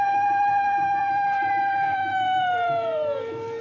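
Conch shells (shankha) blown in long, steady notes at the ritual: a higher note held and then dropping off about three and a half seconds in, overlapped near the end by a second, lower conch note.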